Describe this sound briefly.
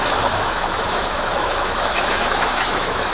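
Steady rush of water gushing from a pipe outlet and splashing into a concrete water tank.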